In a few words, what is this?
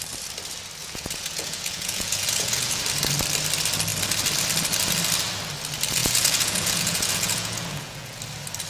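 truck engine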